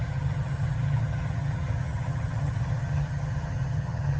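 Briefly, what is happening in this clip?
Diesel engine of a small crawler bulldozer running steadily at a low, even pitch.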